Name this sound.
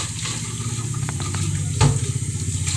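water tap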